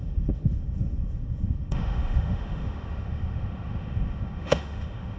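Steady low wind rumble on the microphone, broken about four and a half seconds in by one sharp crack of a golf club striking the ball.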